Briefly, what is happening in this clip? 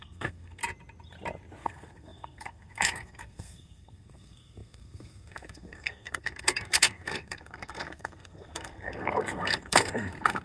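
Heavy-duty steel chain links clinking and a steel padlock rattling against them as the chain is pulled tight and the padlock is fitted through the links. It comes in scattered bursts of metallic clanks.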